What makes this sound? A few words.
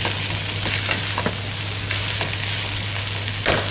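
stir-frying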